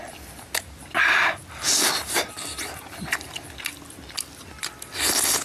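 A person chewing chunks of braised beef close to the microphone, with scattered short clicks and a few soft noisy bursts between bites.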